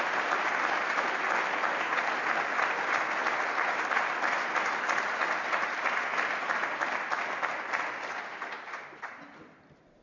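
Audience applauding, many hands clapping steadily, then thinning and dying away over the last few seconds.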